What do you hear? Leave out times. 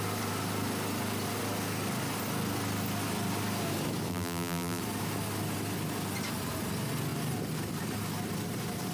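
Small gasoline engine of an Autopia ride car running steadily as the car drives along the track.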